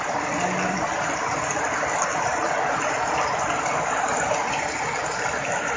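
Steady rain falling onto standing floodwater, an even, unbroken hiss of water.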